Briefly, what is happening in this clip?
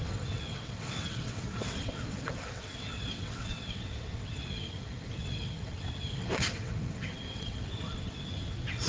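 A golf iron striking the ball off the tee.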